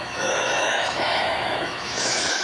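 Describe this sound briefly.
A person breathing heavily close to the microphone: several noisy breaths in a row.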